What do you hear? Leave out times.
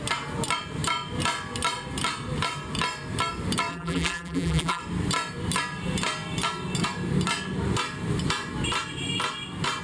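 Steel spatulas striking and scraping a hot iron tawa griddle as mutton chops are chopped and mixed into masala.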